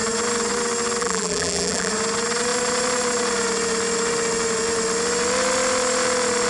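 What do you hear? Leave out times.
Quadcopter's electric motors and propellers whining in flight, heard up close from a camera mounted on the frame.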